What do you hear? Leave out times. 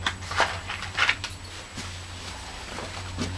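Scattered light footsteps and scuffs on a hard floor, irregular and short, over a low steady hum.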